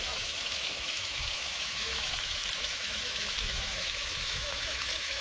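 Fish frying in hot oil in a pan, a steady sizzle.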